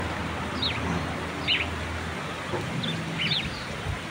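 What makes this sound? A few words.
bird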